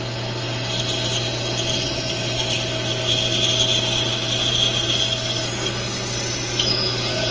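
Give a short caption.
Bandsaw running steadily, its blade cutting a curve through a glued-up wood block: a constant motor hum with a thin whine over the rasp of the cut.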